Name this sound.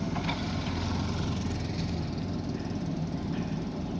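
backhoe loader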